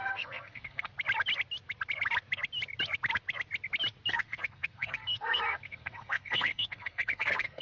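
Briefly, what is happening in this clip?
Quail calling: rapid, near-continuous strings of short, high chattering calls with only brief pauses.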